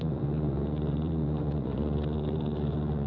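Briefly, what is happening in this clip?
Steady drone of an RV light aircraft's piston engine and propeller in cruise, with rushing air noise.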